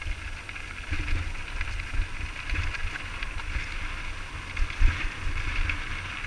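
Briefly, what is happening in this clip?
Wind buffeting a helmet camera's microphone on a fast mountain-bike descent, with tyres crunching over loose gravel and occasional knocks from the bike over bumps.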